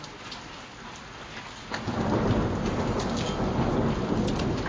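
Snow pellets pattering and ticking on concrete steps. About two seconds in, a deep rumble of thunder swells up and keeps rolling.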